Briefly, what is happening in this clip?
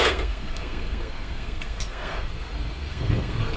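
Kachoris deep-frying in hot oil in an iron kadhai, sizzling and bubbling.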